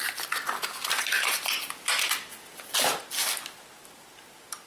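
Cosmetic samples and packaging being handled: a quick run of small clicks, taps and rustles, with a brief swish about two and a half seconds in, as items are moved and the next product is taken from the box. Then it goes quiet apart from one faint click near the end.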